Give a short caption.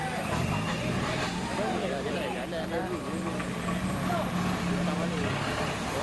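A competition off-road 4x4 hauling itself up a steep muddy bank on its winch line: a steady motor drone that shifts in pitch now and then, under many voices talking and calling out.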